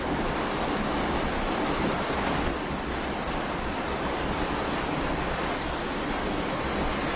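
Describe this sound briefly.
Steady, even rushing noise, as loud as the narration around it, with no distinct events.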